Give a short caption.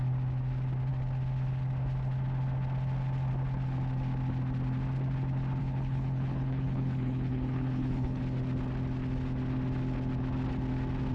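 Mercury outboard motor running at planing speed, a steady drone with the rush of the wake.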